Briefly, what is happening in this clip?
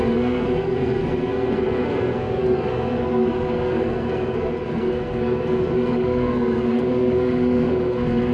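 Skid steer's diesel engine running steadily under load as it drives a hydraulic power rake through dirt, heard from inside the cab as a steady drone with a whine.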